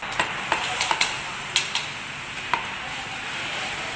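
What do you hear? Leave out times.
Meat cleaver chopping roast pork on a thick wooden chopping block.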